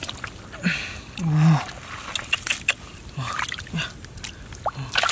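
Hands sloshing and squelching through shallow mud and water while groping for fish, with irregular splashes and sharp wet clicks, the loudest splash just before the end.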